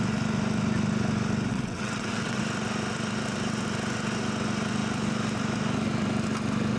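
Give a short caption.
Craftsman riding lawn mower's small engine running steadily at a constant pitch.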